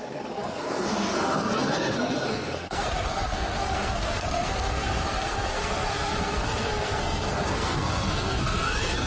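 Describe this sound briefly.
Sur-Ron electric dirt bike riding over a dirt track: the electric motor's whine rises and falls with speed over a low rumble.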